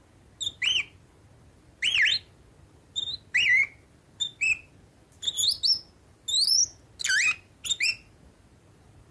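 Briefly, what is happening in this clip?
Bourke's parakeet calling.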